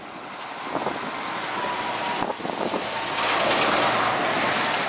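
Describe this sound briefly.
Jet airliner flying over.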